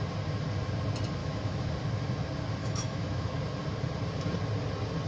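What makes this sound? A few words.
utensil clinks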